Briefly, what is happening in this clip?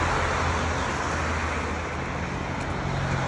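Road traffic.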